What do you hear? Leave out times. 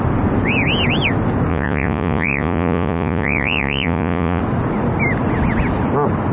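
Canada goose goslings peeping: short, high, arching peeps in quick clusters, over a steady low background noise.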